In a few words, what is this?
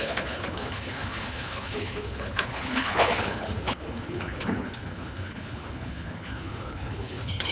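frying food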